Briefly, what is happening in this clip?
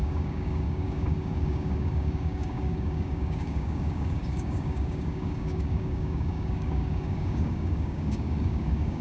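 Volvo FH 500 truck's 13-litre six-cylinder diesel engine running steadily under way, with a constant rumble of engine and road noise.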